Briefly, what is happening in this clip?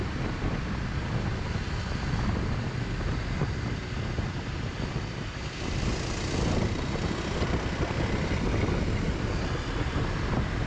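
Dual-sport motorcycle riding under way: the engine runs steadily, mixed with wind rumble on the microphone.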